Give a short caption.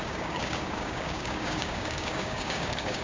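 Steady wind noise on the microphone over water splashing as a Norfolk terrier wades through a shallow river.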